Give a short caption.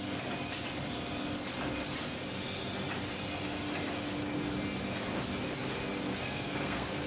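Yoshino bindery line running: a steady, dense mechanical noise with a few even hum tones underneath, unchanging throughout.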